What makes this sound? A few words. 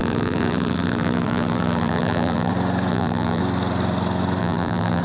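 lawn mower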